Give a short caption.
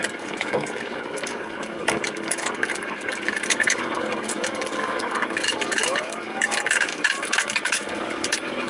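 Steel mount/demount bar clinking and scraping against the wheel rim and the Harbor Freight manual tire changer as a stiff trailer-tire bead is levered onto the rim.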